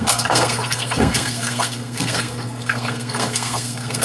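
Dishwashing at a sink: water running and splashing as a metal pan is washed, with scattered clinks and knocks of cookware and a plastic dish rack.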